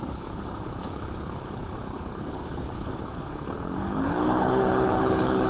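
Saito FA-62 four-stroke glow engine on a model plane, throttled up about three and a half seconds in for the takeoff roll: its pitch rises quickly, then holds steady and louder at high revs. Before that there is only a low, steady noise.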